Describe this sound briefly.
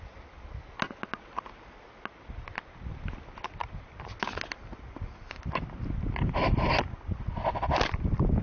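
Wind buffeting the microphone in uneven gusts.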